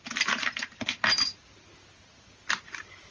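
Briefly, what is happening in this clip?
Small scrapbooking embellishments clicking and clattering as they are sorted through by hand. A quick run of sharp clicks and rustles.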